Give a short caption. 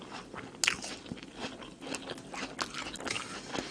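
Crunching bites and chewing of a raw red apple.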